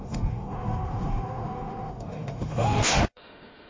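A car horn held twice, each blast about a second and a half long, over road noise, then a loud, sudden crash of a collision about three seconds in. Quieter road noise from another car follows the crash.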